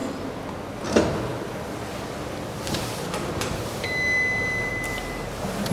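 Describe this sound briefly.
A Bauer passenger elevator in use: its doors slide and clunk, and the car runs under a steady hum with scattered knocks.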